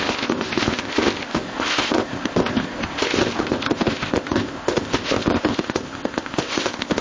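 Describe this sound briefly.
Aerial fireworks bursting in a rapid, continuous barrage of sharp bangs and crackles.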